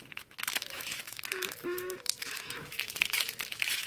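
Foil wrapper of a Pokémon trading-card booster pack crinkling irregularly as it is handled and opened by hand.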